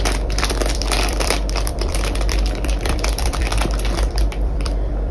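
Crinkling and crackling of a blind-box figurine's wrapper being torn open and unwrapped by hand, a dense run of crackles that dies down about four and a half seconds in.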